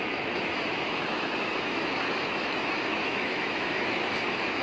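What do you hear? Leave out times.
Steady, unbroken rush of running water, a swollen stream flowing through landslide mud and debris.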